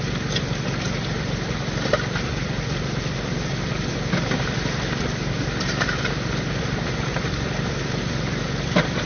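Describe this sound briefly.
Small gas engine of a high banker's water pump running steadily. A dozen or so sharp clanks at irregular intervals, from a shovel and rocky pay dirt striking the metal hopper.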